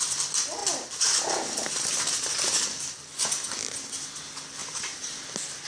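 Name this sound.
puppy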